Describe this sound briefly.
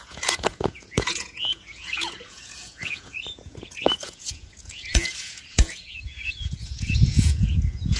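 A wooden plank knocking down onto a piece of clay tile, crushing bait in a string of sharp, irregular chops.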